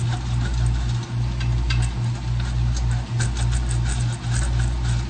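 A block of Parmesan rubbed down a stainless-steel box grater in quick, irregular scraping strokes as the cheese is grated fresh, over a steady low hum.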